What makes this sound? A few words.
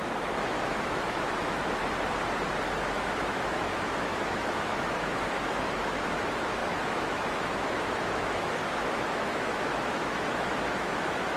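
river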